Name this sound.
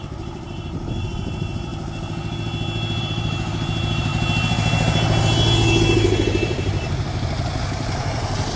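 tractor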